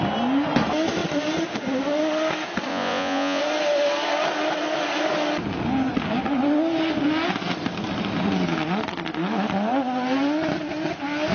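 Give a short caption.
Audi Sport Quattro S1's turbocharged five-cylinder rally engine revving hard and lifting off again and again, its pitch rising and falling as the car is thrown sideways through tight turns, with tyres squealing.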